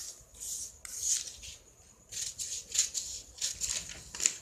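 Long-bladed tailor's scissors cutting through folded newspaper in a quick string of short snips, with paper rustling as it is turned. The snipping stops briefly about two seconds in, then starts again.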